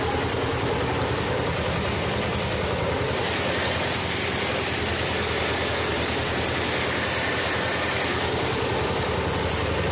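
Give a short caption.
T-25 tractor's two-cylinder air-cooled diesel engine running steadily while mowing, heard from the driver's seat. A steady low drone, with a hiss on top that swells and fades a few times.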